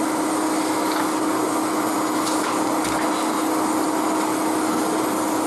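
Hot air rework gun blowing steadily, a continuous rushing hiss with a low steady hum, while reflowing a BGA chip. A single light click about two and a half seconds in.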